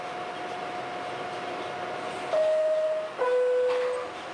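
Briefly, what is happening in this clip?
Westinghouse-equipped R68 subway car heard from inside.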